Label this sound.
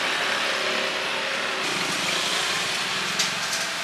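street traffic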